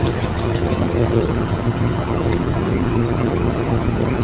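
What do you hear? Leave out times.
Outdoor background: a steady low hum with faint, high chirping of insects repeating through it.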